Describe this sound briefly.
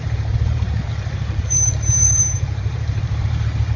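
Low, steady rumble of a GMC SUV's engine running gently as the truck wades slowly through a river crossing. Short high, thin whistling tones come and go over it.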